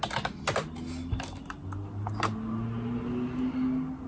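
Typing on a computer keyboard: a quick run of keystrokes in the first second, then a single keystroke about two and a half seconds in, over a low steady hum.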